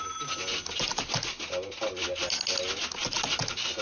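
Computer keyboard typing: a steady patter of key clicks, with a quick run of louder clacks about two and a half seconds in.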